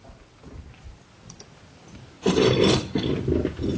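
Courtroom room noise with faint shuffling as people move about, then a sudden louder clatter and scrape about two and a half seconds in, followed by irregular knocks and footsteps.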